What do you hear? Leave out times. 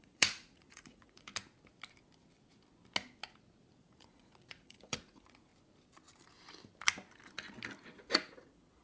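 3D-printed plastic parts of a foldable model truck being folded and pressed together by hand: irregular sharp clicks and snaps over light handling noise, with a few much louder snaps scattered through.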